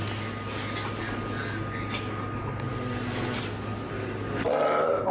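A low steady hum, then a person's voice breaking in loudly about four and a half seconds in.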